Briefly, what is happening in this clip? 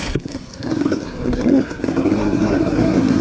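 Dirt bike engine pulling away and accelerating, the revs rising and falling as it shifts up through the gears several times.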